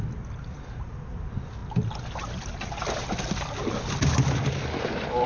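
Water sloshing and splashing as a keep net full of carp is hauled up out of the water over a boat's side. About five seconds in, a person's voice breaks in with one long, steady held note, louder than the water.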